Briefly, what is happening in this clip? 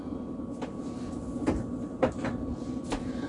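Scattered light clicks and knocks of things being handled in a kitchen.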